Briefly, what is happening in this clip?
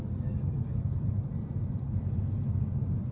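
Steady low rumble of a moving car heard from inside the cabin: road and engine noise.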